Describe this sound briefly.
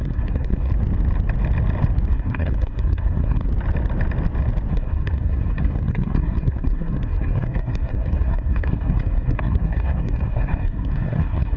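Wind rushing over the microphone of a camera mounted on a hang glider in flight: a steady, loud low rumble that never lets up.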